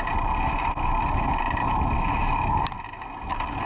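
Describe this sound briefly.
A squeaky pedal on a fixed-gear bicycle squeaks over and over as it is ridden, over a rumble of road and wind.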